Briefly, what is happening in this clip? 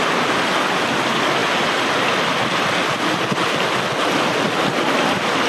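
Steady rushing of river water.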